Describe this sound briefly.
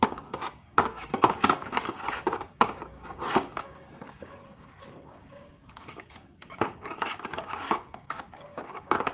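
Crinkling and rustling handling noise in irregular bursts.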